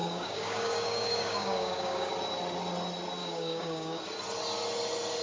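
Bissell PowerForce Helix Turbo Rewind Pet (2692) upright vacuum running on carpet, its 8-amp motor and brush roll giving a steady high whine over a rushing hum. The hum shifts slightly in pitch as the vacuum is pushed back and forth.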